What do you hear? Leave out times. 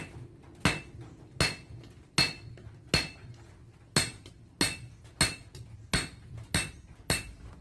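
Blacksmith's hand hammer forging a red-hot golok blade of excavator breaker-chisel steel on an anvil.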